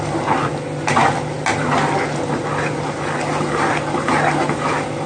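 A metal spatula stirring and scraping a thick poppy-seed paste masala around a kadai, with two sharp clicks of the spatula against the pan about one and one and a half seconds in. A steady low hum runs underneath.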